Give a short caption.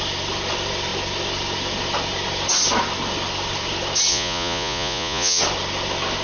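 Steady hum of a can palletiser.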